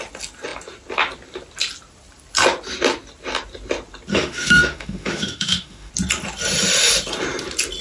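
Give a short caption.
Close-miked chewing and lip smacking of a person eating fried duck with her fingers: irregular smacks and clicks.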